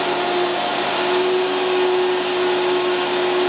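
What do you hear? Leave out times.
Disc-type ATC CNC router machining center running.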